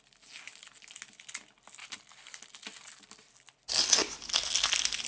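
Adhesive masking tape being peeled off painted leather and crumpled in the hand. There are faint crackles at first, then louder crinkling and tearing from about four seconds in.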